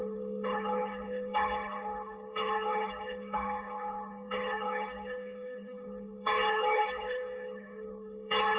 église de Therouanne (Pas-de-Calais) - clocher
cloche 2 - volée manuelle
Hauts-de-France, France métropolitaine, France, March 2022